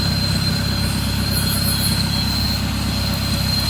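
Suzuki Jimny engine idling steadily, a low even rumble.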